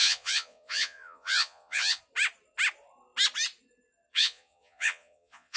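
Fledgling white-breasted woodswallows (kekep) begging for food: a quick run of short, shrill calls, several a second, with a brief pause about two-thirds of the way through.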